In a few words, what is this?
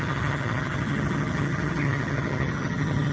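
engine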